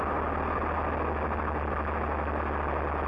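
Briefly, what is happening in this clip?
Small Predator 7 hp single-cylinder engines of a minibike and a stand-up scooter running steadily at riding speed, with a rushing noise over them.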